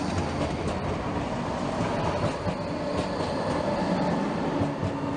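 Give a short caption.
Porto Metro Eurotram light-rail vehicle pulling in along the platform: a steady rumble of wheels on rails with electric whining tones that shift in pitch, and a few brief squeals and clicks from the wheels.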